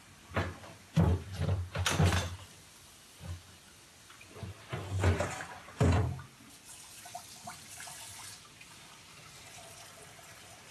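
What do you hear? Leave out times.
Kitchen tap running into a stainless-steel sink while dishes and a plastic colander are rinsed, with clusters of knocks and clatters as they are handled. The clatter stops after about three-quarters of the time, leaving only the water running.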